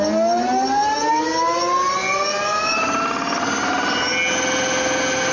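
In-wheel electric hub motor spinning a wheel up to speed: a rising whine that climbs quickly at first, then levels off into a steady high whine about halfway through.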